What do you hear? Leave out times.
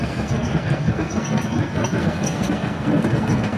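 Ballarat tram No. 37, a 1916-built electric bogie tram, running along the track, its wheels rumbling and clacking over the rails. The sound grows louder as the tram draws near and passes.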